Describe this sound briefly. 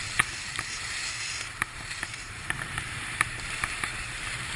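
Skis sliding and turning on packed snow: a steady hiss with scattered small ticks and scrapes, over a low rumble of wind on the microphone.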